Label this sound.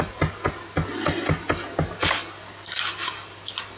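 clicking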